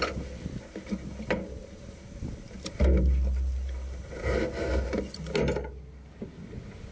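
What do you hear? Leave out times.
Knocks, clicks and rubbing from hands working on a parked dune buggy's frame and front end, with a gusty low rumble of wind on the microphone.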